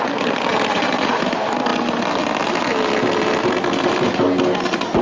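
Fireworks going off in a dense, continuous crackle and hiss, with many sharp cracks.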